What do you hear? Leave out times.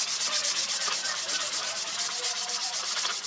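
A handheld angle grinder with a sanding pad running against a wooden knife handle. It whirrs steadily.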